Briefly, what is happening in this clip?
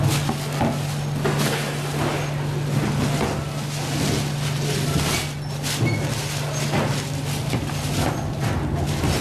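Packing-floor noise: a steady low machine hum under irregular clinks and clatter of chrome wire kitchen racks being handled, with plastic bag rustling as a large clear bag is pulled over a rack.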